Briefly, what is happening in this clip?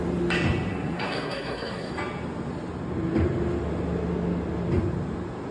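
Sectional spiral flight forming machine running with a steady hum while a steel flight blank is worked in its forming head.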